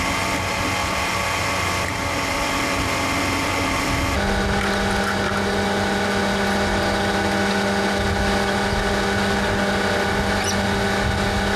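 Steady mechanical hum of a running motor, made of several fixed tones that shift to a new pitch pattern about four seconds in. A few light metallic clicks of hand tools come a little after that and again near the end.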